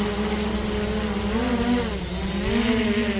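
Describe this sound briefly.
DJI Mavic Pro quadcopter's propellers buzzing in flight, on a test flight after a crash.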